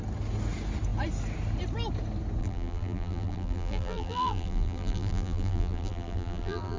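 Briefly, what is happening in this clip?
A boat's engine running with a steady low hum, with faint voices over it.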